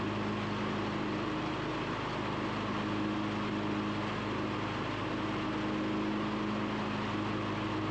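John Deere X300 riding mower's V-twin engine running at a steady speed, test-run on a freshly replaced control board.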